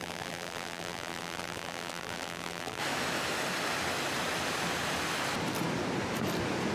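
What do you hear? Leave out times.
Steady rush of water from a small creek cascading over rocks below a waterfall.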